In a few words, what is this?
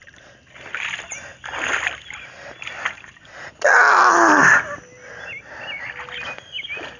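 footsteps in water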